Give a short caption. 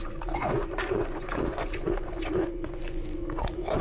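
Chunks of ice being bitten and chewed: many sharp, crisp crunches coming in quick clusters, over a steady low hum.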